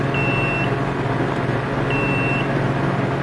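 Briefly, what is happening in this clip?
Magpie VH-80 laser distance measurer beeping.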